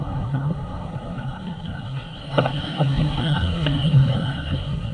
A bolt in a breakwater, Southwold, Suffolk, UK - Bolt
Recorded with a cheap piezo contact mic held against a bolt in a long wooden breakwater.
MixPre 3 with a chinese contact mic costing £2.00